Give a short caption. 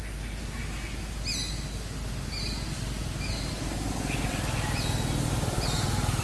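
Outdoor ambience.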